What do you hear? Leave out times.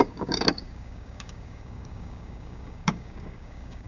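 Metal hand tools and the metal sliding-door roller bracket clinking and rattling as they are handled, in irregular bursts of sharp clicks with pauses between.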